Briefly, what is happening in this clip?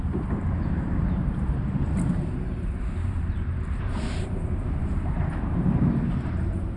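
Steady low rumble of distant road traffic.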